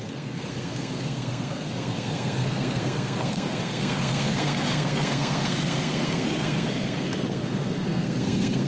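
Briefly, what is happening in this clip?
Toyota Land Cruiser driving off-road: its engine running under tyre crunch and gravel noise over rock and dirt.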